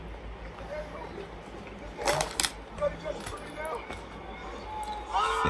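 A brief cluster of metallic clinks about two seconds in, from the metal plates of a replica WWE championship belt as it is handled and turned around, over faint background voices. A man's drawn-out exclamation starts near the end.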